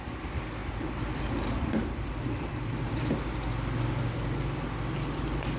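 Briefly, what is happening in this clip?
Steady low motor rumble, with a few short clicks.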